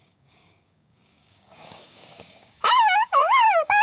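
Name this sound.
child voice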